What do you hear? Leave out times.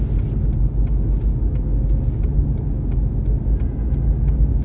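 Inside a stationary 2007 Toyota Prius: steady low rumble of cabin and surrounding traffic noise, with the turn-signal indicator ticking evenly.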